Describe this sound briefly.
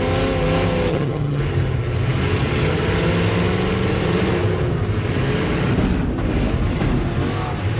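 Demolition derby car's V8 engine, heard from inside the car, revving up and dropping back several times over a steady loud running.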